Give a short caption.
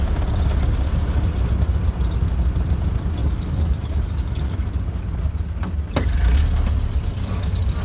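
Ford Model A four-cylinder engine running, heard from inside the cabin, with a steady low rumble.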